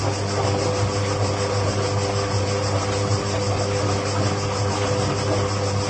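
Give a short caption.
Castor C314 front-loading washing machine in the wash phase of an intensive cotton programme.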